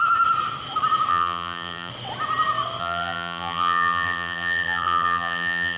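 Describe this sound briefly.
Common loons calling over a lake.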